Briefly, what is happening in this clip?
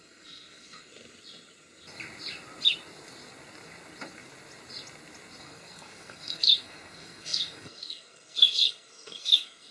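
Small songbirds chirping.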